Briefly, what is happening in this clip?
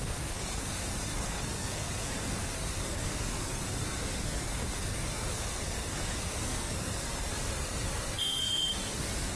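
Waterfall crashing onto rocks at close range: a loud, steady, unbroken rush of falling water, heavy in the low end.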